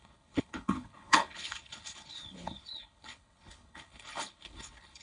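A few sharp knocks and scuffs, the loudest about a second in, with smaller ticks scattered after, and a brief high bird chirp near the middle.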